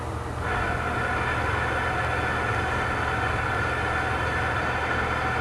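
A machine switches on about half a second in and runs with a steady hum and whine, over a constant low hum.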